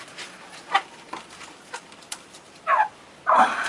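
Chukar partridges in a pen giving a few short, sharp clucks, then a brief call that bends in pitch about three seconds in and a louder, harsher call just before the end.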